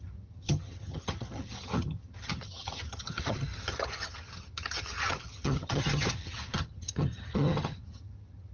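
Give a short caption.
Paper sticker sheet rustling and crackling as stickers are peeled off their backing and pressed onto planner pages, in faint irregular bursts.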